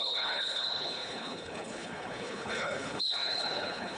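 Referee's whistle blown twice to restart a wrestling bout: a steady shrill blast lasting about a second, then a second blast starting sharply about three seconds in. Spectators shout over it and between the blasts.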